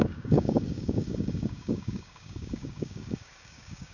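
Wind buffeting the microphone of a handheld camcorder in irregular low rumbling gusts, strongest in the first couple of seconds and easing after that. Under it runs the faint whine of the camera's zoom motor as it zooms in.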